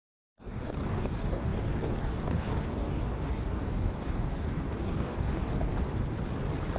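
Strong wind buffeting the microphone: a loud, steady rush heavy in the low end. It starts abruptly after a brief moment of silence.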